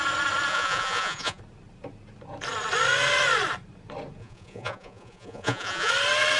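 DeWalt cordless impact driver running sprocket bolts in lightly, not torquing them, in three short runs of about a second each. The first run holds a steady pitch; the second and third rise and then fall in pitch.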